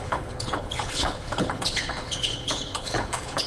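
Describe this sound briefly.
Table tennis rally.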